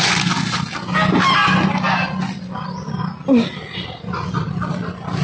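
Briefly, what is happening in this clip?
Hungry puppies yelping and whining again and again.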